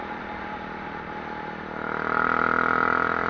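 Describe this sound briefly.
Single motorcycle engine running under way on a dirt road, the throttle rising and easing.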